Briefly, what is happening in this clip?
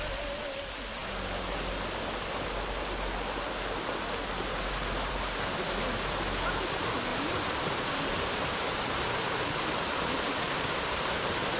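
Water fountain jets spraying and splashing down into the basin: a steady, even rush of falling water.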